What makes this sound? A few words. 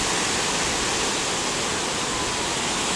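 wind and surf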